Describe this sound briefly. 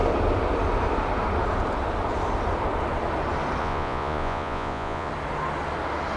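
Airbus A340-600's four Rolls-Royce Trent 500 jet engines running as the airliner rolls along the runway.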